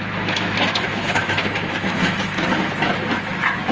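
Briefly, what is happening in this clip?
JCB 3DX backhoe loader's diesel engine running under hydraulic load.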